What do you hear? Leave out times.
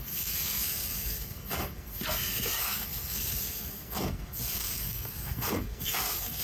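Cloud slime being pressed, folded and stretched by hand, giving irregular soft crackling sizzles and small clicks and pops.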